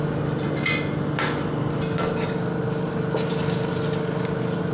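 A few sharp clinks of a plate and spatula against a stainless steel pot as spices are tipped in and stirred, over a steady low hum.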